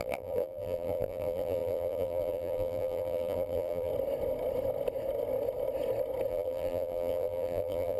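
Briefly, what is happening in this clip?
Steady rushing noise of a bicycle ridden in a cyclocross race, wind and tyres on the course, with a few brief clicks.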